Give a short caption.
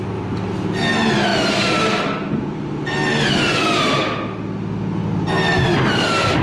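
Power tool work on a house-framing site.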